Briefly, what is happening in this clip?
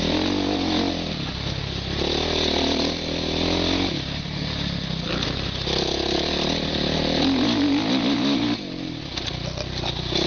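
Suzuki RM-Z450 single-cylinder four-stroke motocross engine, heard from a helmet camera, revving up and dropping back over and over as the bike is ridden hard around a dirt track through shifts and corners.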